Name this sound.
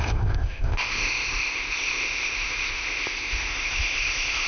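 river water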